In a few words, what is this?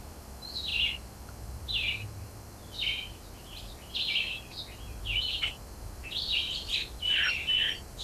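bird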